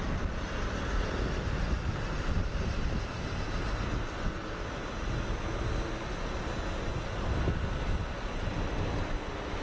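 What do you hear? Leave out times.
Motorcycle riding in heavy city traffic: steady engine, road and wind noise.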